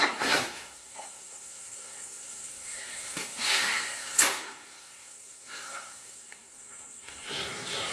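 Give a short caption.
A sanding block rubbing along a wooden board's edge in fast, even strokes.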